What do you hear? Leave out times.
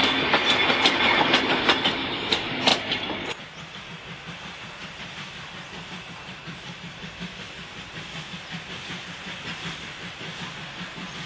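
J class 2-8-0 steam locomotive J541 and its heritage carriages passing close by, loud, with the clatter of wheels over rail joints.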